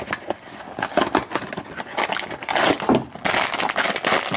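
Cardboard blind box being opened and a foil blind bag taken out and handled: scratchy rustling and crackling, turning into dense continuous crinkling for the last two seconds as the bag is squeezed.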